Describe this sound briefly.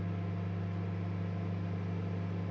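A steady low hum that stays unchanged throughout, with a strong deep drone and fainter higher tones over a light hiss.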